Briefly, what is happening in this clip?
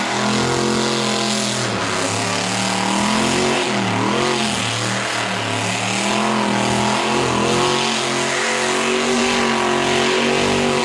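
V8 burnout car held at high revs with its rear tyres spinning in a smoky burnout, the engine note wavering up and down as the throttle is worked.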